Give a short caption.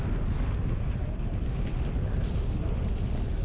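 Wind buffeting an action camera's microphone while riding: a steady, loud, low rumble with a shifting hiss above it.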